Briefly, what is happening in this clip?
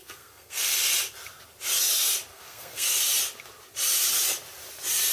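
A person blowing up an inflatable swim tube by mouth.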